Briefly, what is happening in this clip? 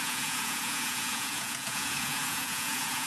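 Electric food processor motor running steadily with a high whine that dips slightly in pitch now and then. Its blade is grinding a thick jaew bong paste of fermented fish, chili, lemongrass, kaffir lime leaves and tamarind.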